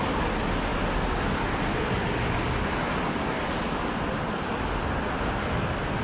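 Steady downtown street noise: a continuous rumble of traffic.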